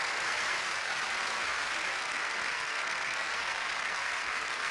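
Large audience applauding steadily, a dense sustained clapping that holds even throughout.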